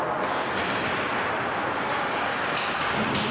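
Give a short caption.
Ice hockey rink during play: a steady wash of skates carving the ice and arena noise, broken by several sharp clacks and thuds of sticks, puck and boards.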